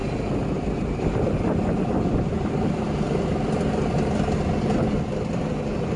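Fishing boat's engine running steadily while it drives the power take-off that hauls the dol net aboard.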